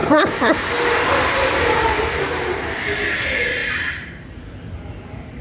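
A few words of speech, then a steady hiss that cuts off suddenly about three and a half seconds in, leaving near quiet.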